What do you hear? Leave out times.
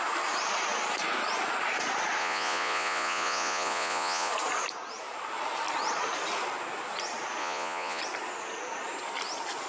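Outdoor background sound.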